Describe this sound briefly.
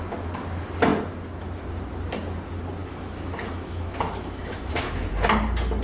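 Irregular sharp clicks, knocks and rattles of hands and a tool working inside a BMW E39 door shell, freeing the door handle and lock cylinder, over a steady low hum.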